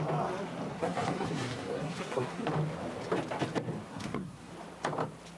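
Fishing boat's engine running steadily at idle, with scattered sharp knocks over it.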